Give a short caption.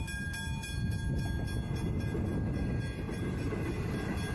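Level-crossing warning bells ringing rapidly and steadily while the boom gates are down.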